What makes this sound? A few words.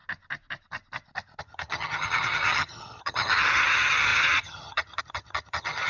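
lynx and coati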